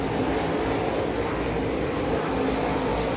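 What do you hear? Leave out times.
A field of dirt late model race cars running at speed around the track, their V8 engines blending into one loud, continuous drone.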